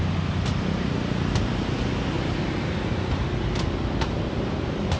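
Steady road traffic noise from motorbikes and cars passing on the road below, with a few short, sharp clicks scattered through it.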